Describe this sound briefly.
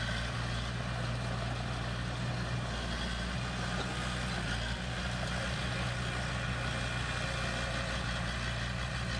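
Komatsu D20A crawler bulldozer's diesel engine running steadily with a constant low hum as the dozer pushes wet soil.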